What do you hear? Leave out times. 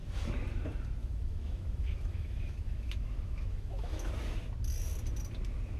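Small spinning reel on light panfish gear being cranked in short spells, a scratchy mechanical clicking that comes and goes, as a northern pike is played on the line. A steady low rumble runs underneath.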